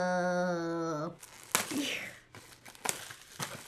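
A voice holds a drawn-out laughing note that ends about a second in. Then the plastic wrapping of an instant yakisoba noodle pack crinkles and tears as it is opened.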